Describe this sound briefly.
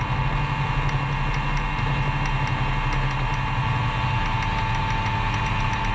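Magni M-22 Voyager gyroplane's engine and pusher propeller running steadily in flight, heard from on board.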